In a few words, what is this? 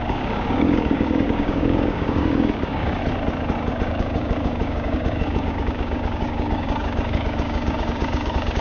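dirt bike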